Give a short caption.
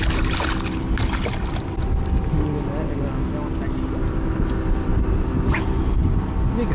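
Wind rumbling on the microphone, with brief splashes and sharp ticks as a hooked redfish thrashes at the surface beside the boat.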